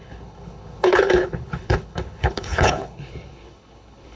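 A smartphone falling off its tripod and being grabbed back up: a run of sharp knocks and clatters against the phone's microphone, heaviest about a second in and again a second and a half later, then fading.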